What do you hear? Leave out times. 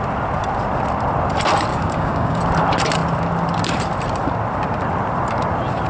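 Rattan swords of SCA armored fighters striking shields and armor in a sparring bout: several sharp knocks.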